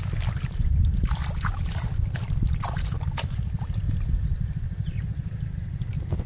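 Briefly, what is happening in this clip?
Wet mud and shallow water trickling and splashing as hands work through mud around a plastic basket of live catfish.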